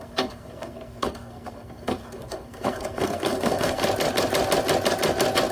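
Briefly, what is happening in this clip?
Embroidery machine sewing a satin stitch around a felt appliqué. A few separate clicks come first.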